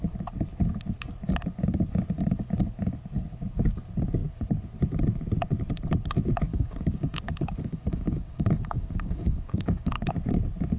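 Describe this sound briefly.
Spiky silicone sleeve handled against a foam-covered microphone: a dense, irregular run of close-up rubbing thuds and low rumble, with many sharp crackles and clicks scattered through it.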